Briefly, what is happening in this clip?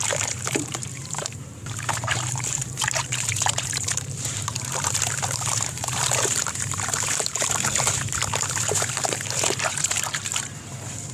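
Hands crumbling and squeezing soaked sand-cement blocks in a plastic basin of water: continuous, irregular wet squelching and sloshing, with brief lulls between handfuls.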